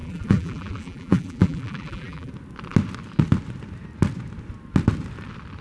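Aerial fireworks going off: about nine sharp bangs at uneven intervals, some in quick pairs, with a faint crackling haze between them.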